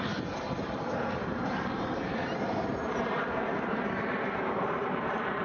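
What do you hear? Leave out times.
Four Blue Angels F/A-18 Hornet jets in diamond formation passing overhead.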